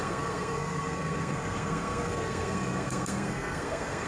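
Steady hum and hiss of a radio power supply's cooling fan, with two quick clicks about three seconds in.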